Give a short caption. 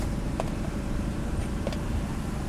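Steady low rumbling background din of a busy outdoor night market, with a couple of faint clicks.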